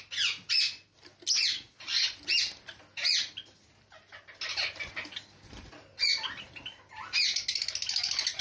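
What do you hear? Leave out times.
Several white Java sparrows chirping in a cage.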